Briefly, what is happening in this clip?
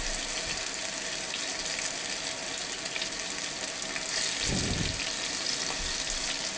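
Batter-coated paneer cubes deep-frying in hot oil over a high flame: a steady sizzle of bubbling oil.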